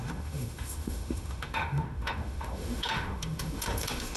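A few sharp, irregular metal clicks and clinks from a socket on a long-handled wrench working a brake caliper bolt. The loudest cluster comes about three to four seconds in.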